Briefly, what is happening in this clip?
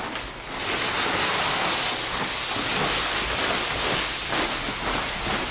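Nylon shell of an inflatable costume rustling and its blower fan hissing as the wearer walks.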